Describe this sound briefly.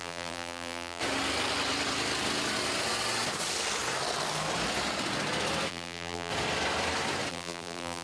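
School bus engines revving up and down under heavy load as the buses ram and push against each other, with scattered knocks and crunches of metal.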